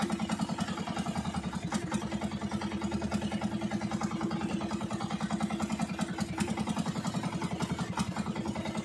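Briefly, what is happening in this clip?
Engine of a motorized outrigger boat running steadily under way, a constant hum with fast even pulsing.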